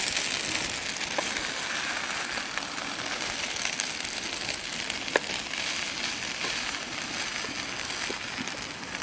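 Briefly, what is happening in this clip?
Chicken and noodle stir fry sizzling in a frying pan on a camping stove, with a few sharp clicks of a wooden spatula against the pan and bowl as it is served.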